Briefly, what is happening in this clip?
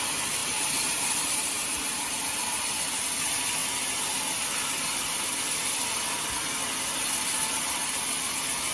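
Large sawmill band saw running and ripping lengthwise through a big log, a steady dense hiss of the blade in the wood.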